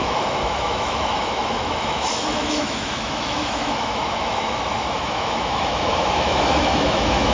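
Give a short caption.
Freight train of open-top aggregate wagons rolling past close by: a continuous rumble and rattle of wheels on the rails.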